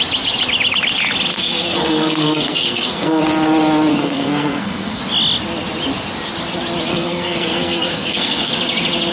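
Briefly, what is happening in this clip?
Insects calling in repeated short bursts of rapid, high-pitched pulses. A few low pitched tonal sounds come in between.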